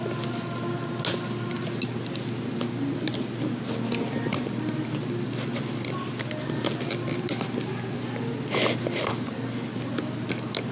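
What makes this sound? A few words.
loom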